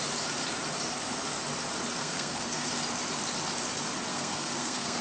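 Beef burger patties frying in olive oil in a pan, a steady sizzle.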